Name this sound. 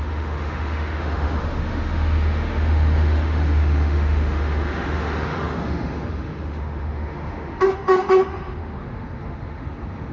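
truck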